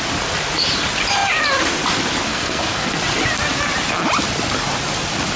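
A cat meowing: a short call that falls in pitch about a second in, followed by a brief louder sound about four seconds in.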